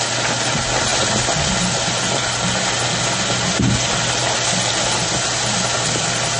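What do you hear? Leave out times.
Pork belly and onions sizzling on a tabletop electric griddle: a steady frying hiss.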